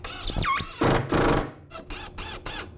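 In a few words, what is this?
cordless drill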